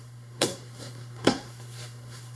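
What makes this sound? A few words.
cardboard box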